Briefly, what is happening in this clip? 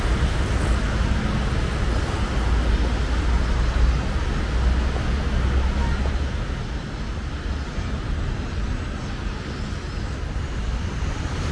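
Outdoor city ambience: a steady low rumble of traffic and engines.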